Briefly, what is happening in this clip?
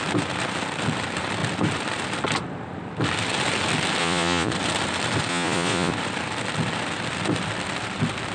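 Heavy rain drumming on a car's windshield and body, heard from inside the cabin.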